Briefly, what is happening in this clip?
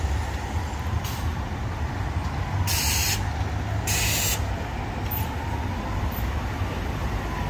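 City street traffic rumble beside tram tracks.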